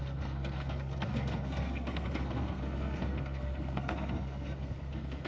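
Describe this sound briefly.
Hitachi Zaxis mini excavator's diesel engine running steadily, with rattling and clatter that rises and falls as the boom and bucket are worked.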